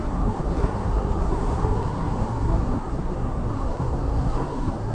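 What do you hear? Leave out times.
Wind rushing and crackling across the microphone over the running engine and road noise of a sport motorcycle at highway speed.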